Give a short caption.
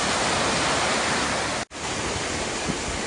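Waves breaking on the beach with wind buffeting the microphone.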